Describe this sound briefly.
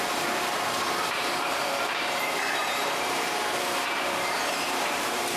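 Selco 2R1275 two-ram baler and its steel feed conveyor running.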